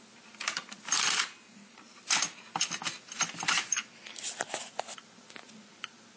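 Clicks and clattering of hard objects being handled: a loud rattle about half a second in, another sharp click a second later, then a run of smaller clicks and taps that thins out to a few faint ticks.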